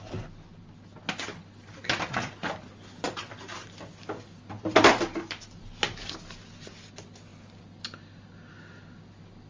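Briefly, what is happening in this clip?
Cardboard packaging and paper leaflets being handled and unfolded.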